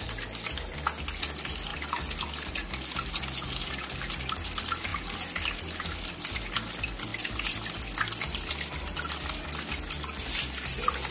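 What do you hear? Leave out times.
Water from a small cement tabletop fountain trickling and splashing steadily as thin streams fall from its spouts into the bowls below, with many small droplet splashes.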